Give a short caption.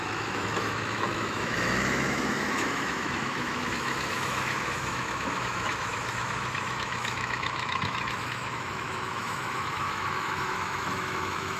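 Farm tractor diesel engines running under load as the tractors work the soil.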